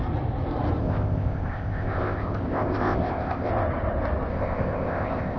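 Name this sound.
aircraft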